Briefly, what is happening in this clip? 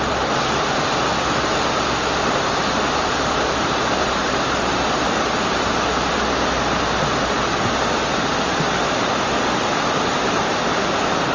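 Steady rushing of a small creek waterfall spilling down a rock face into a shallow pool.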